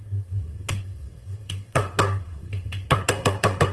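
Sharp metallic clicks from a flat screwdriver working against the ends of stripped copper wire: a few single clicks, then a quick run of about eight near the end. A steady low hum runs underneath.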